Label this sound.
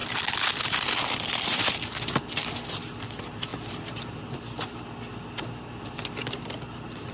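plastic packet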